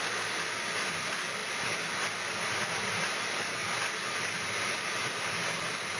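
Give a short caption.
Steady rushing running noise of an electric train travelling at speed on an electrified main line, heard from inside the driver's cab.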